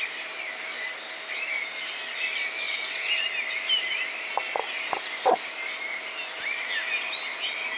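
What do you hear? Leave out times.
Morning chorus of many songbirds: dense, overlapping short chirps and quick whistled glides, over a faint steady hum.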